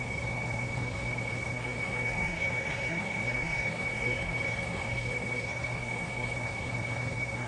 On the Penthouse platform, Neighbor's voice, Birdsong sound, Chicken sounds, The sound of firecrackers, Pumping motor sound, Motorcycle sound, Zoom H6 M/S
Shuilin Township, 雲151鄉道, 1 February 2014, ~08:00